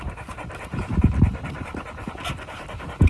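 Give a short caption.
Mother dog panting while her puppies nurse, with irregular soft low thumps and clicks throughout.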